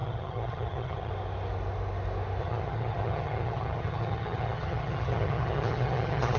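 JR Freight DF200 diesel-electric locomotive approaching at speed in the distance, its engine a steady low drone that grows slowly louder as it nears.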